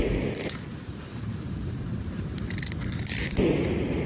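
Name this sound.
lighter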